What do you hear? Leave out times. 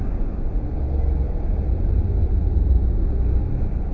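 Steady low rumble of background room noise at an aquarium viewing window.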